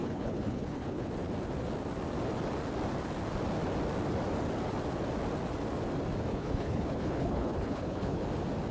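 Steady rush of air and propeller noise from an electric RC model airplane in flight, with no clear motor whine.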